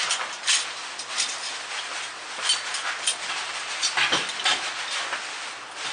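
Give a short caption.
Sharp metallic clicks and clanks of locking C-clamps being handled and set against a copper sheet cone.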